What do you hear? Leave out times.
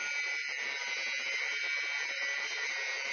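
Electric angle grinder grinding steel square-tube frame.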